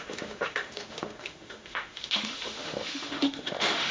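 A person drinking from a thin plastic water bottle: swallowing, with the plastic crackling in irregular clicks.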